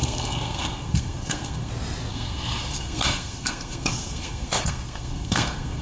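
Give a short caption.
Kick scooter clacking on concrete: a string of sharp knocks as the deck and wheels hit the ground.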